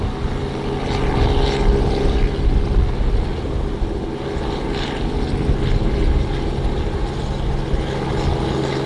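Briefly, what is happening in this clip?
Robinson R44 piston helicopter running steadily: a constant engine drone over an uneven low rotor rumble.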